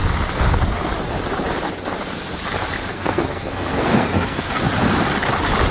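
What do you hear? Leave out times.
Skis sliding and scraping over packed snow, with wind buffeting the microphone.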